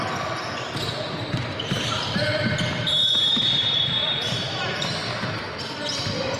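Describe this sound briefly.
A basketball being dribbled on a hardwood gym floor, with players and spectators talking and calling out in the echoing hall.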